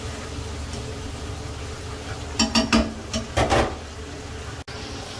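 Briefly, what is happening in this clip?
Seafood deep-frying in hot oil in a wok.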